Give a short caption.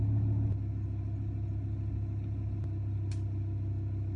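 Audi R8 sports car's engine running at a steady idle with a low drone.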